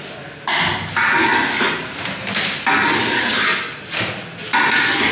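Kitchen clatter: about five sharp metallic knocks, each with a short ringing fade, from large cooking pots and utensils being handled.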